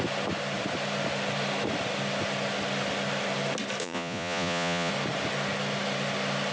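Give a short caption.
Steady machine hum like a fan or appliance.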